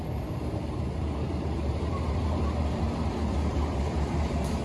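KAI diesel locomotive running as it pulls into the station past the platform: a deep, steady engine drone that grows slightly louder as it comes level.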